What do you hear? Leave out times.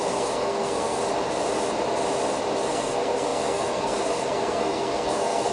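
Gravity-feed airbrush spraying silver lacquer in repeated short hissing bursts as the trigger is worked on and off, over the steady hum and rush of a spray booth exhaust fan.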